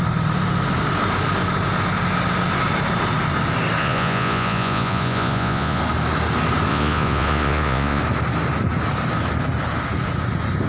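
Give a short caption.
Diesel engine of a Hino FG 235 Ti crane truck running and driving the HMF 1800 crane's hydraulics while the boom is worked.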